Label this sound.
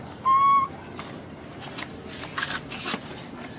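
macaque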